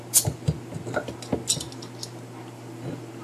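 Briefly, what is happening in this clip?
Glass soda bottle opened with a metal bottle opener.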